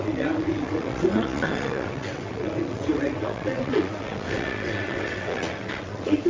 eating at Da Vittorios
sittting at Da Vittorios restaurant, a small hole-in-the-wall near piazza cosimato, and enjoying the food and conversation